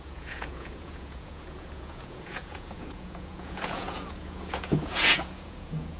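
Small wooden pieces handled on a bare cello back: a few faint taps and clicks, then a brief scrape about five seconds in as a wooden block is set on the newly glued maple soundpost patch.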